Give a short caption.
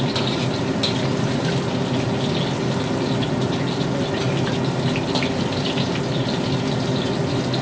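Starch-coated chicken pieces deep-frying in a wok of hot oil.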